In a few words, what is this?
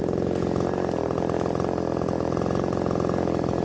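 chainsaw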